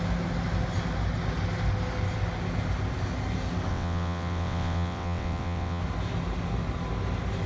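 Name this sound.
combine harvester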